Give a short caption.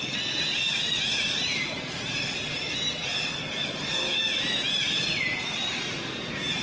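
Dense chorus of high chirping wildlife calls.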